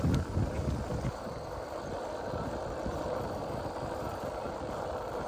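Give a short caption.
Surly Long Haul Trucker touring bicycle rolling on asphalt: a steady hiss of tyre and road noise.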